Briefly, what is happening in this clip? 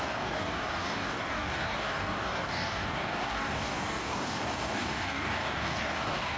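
New Gurdeep combine harvester running while harvesting rice.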